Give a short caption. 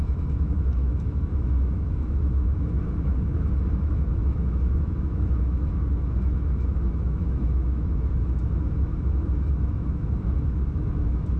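Steady low rumble of a freight locomotive under way, heard from inside the cab.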